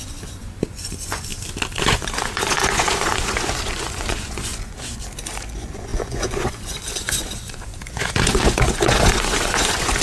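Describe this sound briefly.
Fingers crushing dry re-formed gym chalk blocks.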